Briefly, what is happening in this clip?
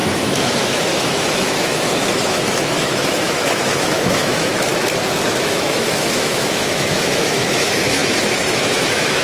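Steady, even background noise of a large exhibition hall: a dense, unbroken rumble and hum with no clear single event.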